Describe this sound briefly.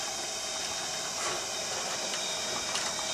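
JNR C57-class steam locomotive C57 1 standing and venting steam with a steady hiss.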